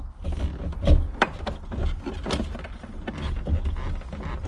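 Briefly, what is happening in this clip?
Hands working the low pressure fuel pump's top hat loose from the fuel tank opening: scattered clicks and knocks.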